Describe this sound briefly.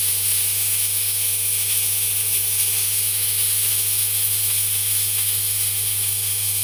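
Clams in their shells sizzling steadily on a hot pan as their juices steam off, with a steady low hum underneath.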